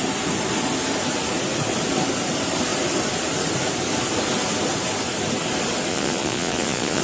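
Muddy floodwater rushing and churning through a breach in an earthen embankment, a steady rush of water.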